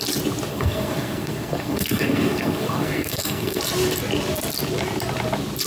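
A person chewing a mouthful of hard-boiled egg as fast as possible: faint, irregular wet mouth clicks and smacks.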